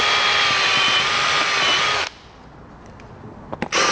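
Cordless drill running at a steady speed as it bores a hole. It stops a little over two seconds in and starts again with a second run just before the end.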